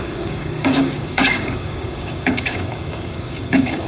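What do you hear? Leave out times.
Cooking utensil knocking and scraping against a metal pan while noodles and shrimp are stirred: about eight irregular clinks.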